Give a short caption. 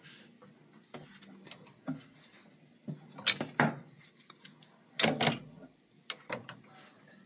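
Adjustable wrench and backup wrench clinking and scraping on a braided water hose fitting as it is tightened: a scatter of sharp metallic clicks and knocks.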